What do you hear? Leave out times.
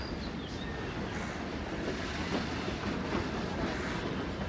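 Freight train of bogie oil tank wagons rolling through the station, its wheels clattering over the rail joints with scattered knocks over a steady rumble.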